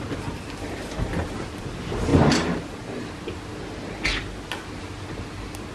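Cockatiel nibbling a raw carrot chunk wedged through the cage bars: faint, scattered beak clicks and small crunches, with one louder crunch about two seconds in.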